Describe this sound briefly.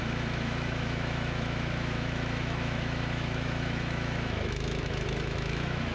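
Snow blower's four-stroke engine running steadily at low throttle just after starting.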